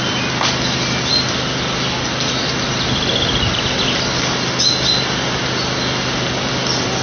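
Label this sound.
outdoor ambience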